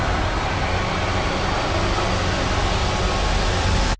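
Trailer sound-design drone: a loud, dense low rumble with hiss spread across the whole range, held at an even level.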